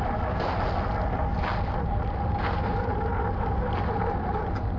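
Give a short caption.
Drivetrain of a Boomracing D90 RC scale crawler whining steadily as it crawls over loose gravel.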